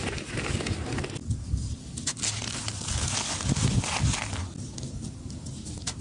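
Dry molded charcoal shapes crushed and crumbled in bare hands: dense gritty crackling and crunching as chunks break and powder pours through the fingers, over a low rumble, loudest about three and a half seconds in.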